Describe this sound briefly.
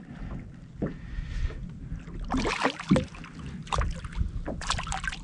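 Kayak sounds: a low, steady wind rumble on the microphone.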